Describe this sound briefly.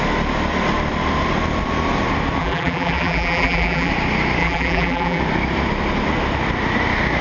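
Go-kart engine running under throttle, heard onboard the kart. Its pitch rises and falls slowly as it speeds up and slows through the corners.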